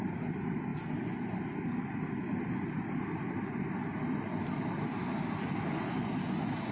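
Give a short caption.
Car driving at speed, heard from inside the cabin: a steady low rumble of tyres on the road with engine hum.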